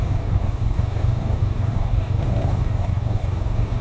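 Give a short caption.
Motorcycle engine running at a steady cruise with a low, even drone, heard from the rider's seat along with road and wind noise.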